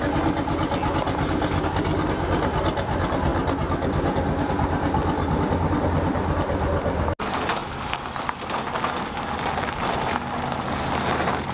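Engines of old pickups and custom cars rumbling as they roll slowly past at low speed. The sound changes abruptly about seven seconds in, at a cut, to a noisier rumble from another passing car.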